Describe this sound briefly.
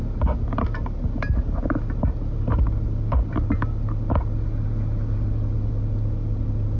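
Steady low hum of a car heard from inside the cabin while it waits in slow traffic.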